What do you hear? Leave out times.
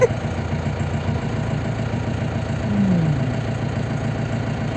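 Safari jeep's engine idling steadily, heard from inside the cabin.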